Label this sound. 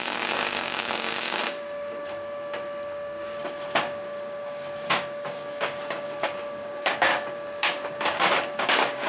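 MIG welder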